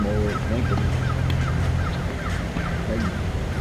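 A bird calling over and over in short falling notes, about four or five a second, over a steady low hum that fades about halfway through.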